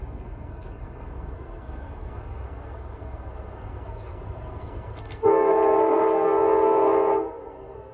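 Amtrak P42DC Genesis diesel locomotive approaching with a low, steady rumble, then sounding its air horn in one loud, steady chord held for about two seconds, a little past halfway through.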